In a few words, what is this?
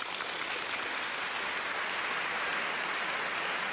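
applause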